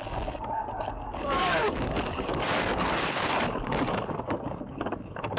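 A car crash heard from inside the cabin. A loud, noisy crash begins about one and a half seconds in and lasts about two seconds, then scattered sharp knocks and clicks follow as the windshield is left shattered.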